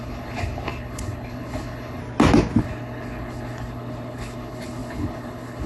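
A dog gnawing a chew bone: scattered small clicks of teeth on the hard chew. A loud knock, followed by a couple of smaller ones, comes about two seconds in.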